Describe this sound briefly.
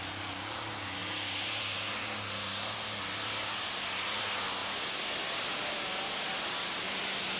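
Multi-engine modified pulling tractor running flat out under load as it drags the weight sled.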